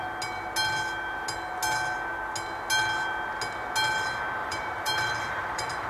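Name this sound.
crossing bell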